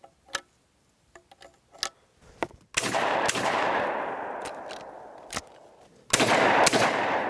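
A string of sharp clicks as 12-gauge shells are loaded into a Hatfield over-and-under shotgun. Then come two shotgun shots about three and a half seconds apart, each followed by a long rolling echo that fades over a couple of seconds.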